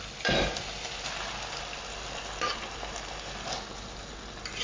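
Onion-tomato masala frying gently in oil in a pan, a steady soft sizzle, with one sharp knock about half a second in and a couple of lighter knocks later. Near the end the sizzle flares briefly as cooked toor dal is spooned into the pan.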